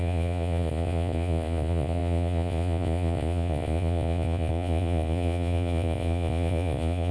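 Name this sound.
tractor engine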